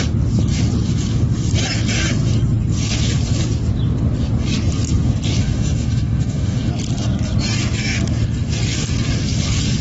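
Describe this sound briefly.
Pruning shears snipping and tearing away shoots at the base of a young hazelnut sapling, short crisp cuts and rustling twigs at irregular intervals, over a low steady background hum.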